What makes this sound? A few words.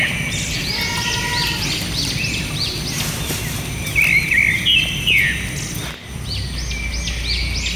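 bird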